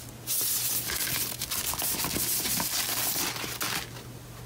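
Paper inner sleeve rustling as a vinyl LP is slid out of it and handled, with a few light clicks; the rustle dies away near the end.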